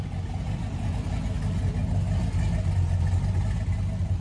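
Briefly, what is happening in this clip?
A hot rod coupe's exposed V8 running at a steady idle with a low rumble while the car creeps along.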